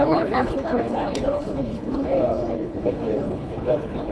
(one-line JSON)
{"title": "Leuven, Belgique - People enjoying the sun", "date": "2018-10-13 15:10:00", "description": "Into the main commercial artery, people enjoy the sun and discuss quietly.", "latitude": "50.88", "longitude": "4.70", "altitude": "20", "timezone": "GMT+1"}